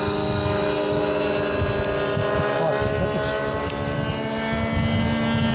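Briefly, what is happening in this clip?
A 70mm 10-blade electric ducted fan on an RC delta wing in flight, giving a steady high-pitched whine.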